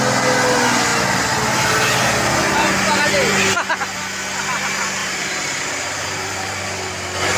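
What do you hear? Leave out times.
Hino 500 diesel dump truck laden with coal driving slowly through mud, its engine note holding steady and growing louder as it nears.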